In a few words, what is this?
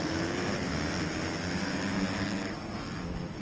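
motorcycle engine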